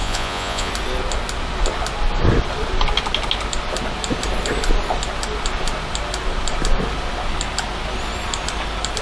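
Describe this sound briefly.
Scattered clicks of a computer keyboard and mouse, some in small quick clusters, over a low steady background hiss.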